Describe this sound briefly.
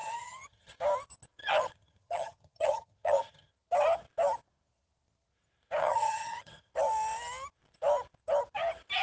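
Rabbit-hunting hounds giving voice on a rabbit's trail: an irregular run of barks and longer drawn-out bawls, some falling in pitch, with short lulls.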